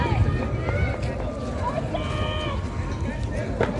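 Distant, indistinct voices calling and shouting out in the open, over a low steady rumble, with one short knock near the end.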